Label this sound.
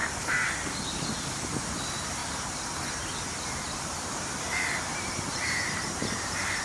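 bird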